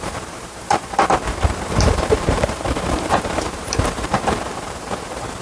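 Screwdriver working screws out of the plastic board cover in a washing machine's top panel: irregular small clicks and light knocks of the tool on screws and plastic, busiest from about a half to two seconds in.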